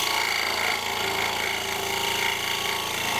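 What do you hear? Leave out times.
Scroll saw running, its fine blade cutting a ring out of a thick wooden board: a steady machine hum under the rasp of the blade in the wood.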